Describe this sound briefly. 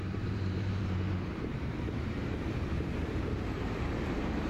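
New Holland 8970A tractor's six-cylinder diesel engine running steadily as it hauls a slurry tanker and trailer along the road, its note changing a few times.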